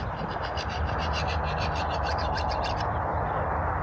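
An animal's rapid pulsed call, about eight even pulses a second, stopping about three seconds in, over a steady faint hiss.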